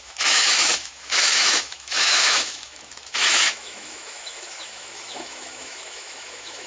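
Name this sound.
rasping strokes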